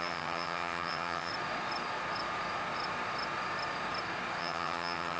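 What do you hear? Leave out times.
A steady mechanical hum, likely from a nearby idling vehicle.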